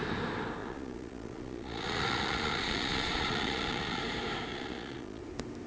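A woman breathing slowly and deeply while holding a yoga pose: one breath of about a second and a half, then a longer one of about three seconds.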